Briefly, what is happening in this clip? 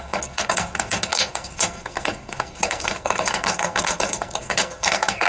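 Rainwater dripping from a gutter onto the ground: a rapid, irregular patter of drops, with louder single splats now and then.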